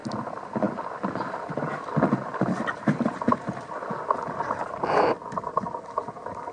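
Hoofbeats of a ridden mare loping over grass and loose dirt: irregular dull thuds. There is a brief louder rush of noise about four and a half seconds in.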